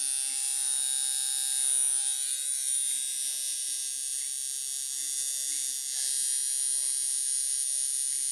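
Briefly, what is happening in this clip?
Hand-made dual-coil tattoo liner machine running on about 5 volts, a continuous electric buzz.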